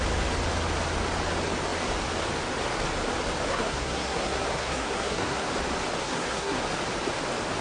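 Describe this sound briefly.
Steady rushing roar of a tall waterfall's falling water.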